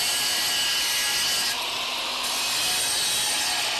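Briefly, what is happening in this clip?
Electric angle grinder grinding down the hot-pass weld bead on an overhead steel plate before the filling pass.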